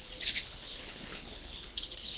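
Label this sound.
bird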